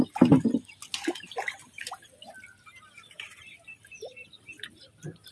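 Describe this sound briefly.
Water splashing and dripping in small, irregular bursts as a fine gill net is hauled by hand out of floodwater into a wooden boat, with scattered light knocks of handling.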